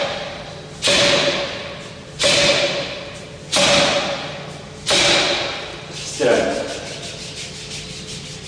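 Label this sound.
makiwara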